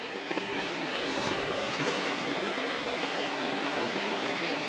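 A creek running: a steady rush of flowing water.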